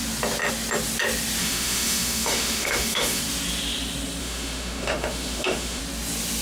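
Aluminium fixture blocks and clamps being set down and seated on a dowel-pinned aluminium fixture plate: about ten sharp metal clinks and taps in small clusters, over a steady hiss.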